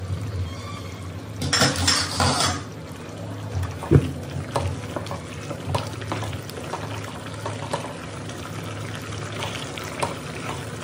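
A wooden spatula stirring thick curry gravy in a non-stick kadai, with soft scrapes and small clicks throughout. A brief louder rustling patch comes about one and a half seconds in, and a single sharp knock a couple of seconds later.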